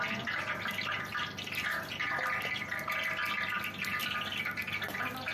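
Chunks of meat sizzling and crackling in hot oil in a large plov kazan, with a steady hiss and many small pops. This is the first stage of cooking plov, browning the meat.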